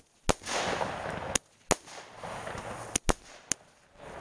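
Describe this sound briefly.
Aerial firework cake firing: a quick run of sharp bangs as shells burst overhead.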